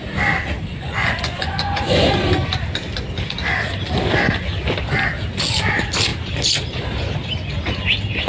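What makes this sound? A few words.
bird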